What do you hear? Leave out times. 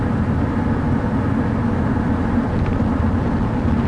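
Car driving at speed on a motorway: steady road and engine rumble.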